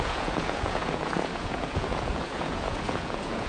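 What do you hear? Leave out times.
Steady rain falling, an even hiss of drops.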